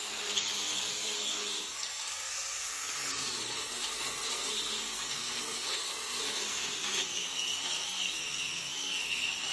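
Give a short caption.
A handheld corded power tool running continuously on wood.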